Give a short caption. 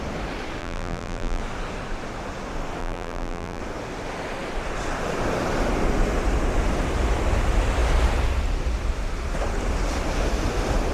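Gulf of Mexico surf washing onto the beach in repeated swells.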